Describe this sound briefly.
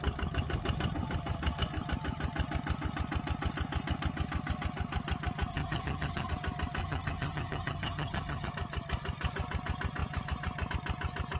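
Kubota ZT140 single-cylinder diesel engine running steadily while plowing, with a fast, even beat of firing pulses.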